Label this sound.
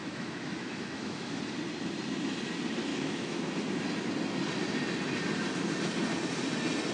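powered parachute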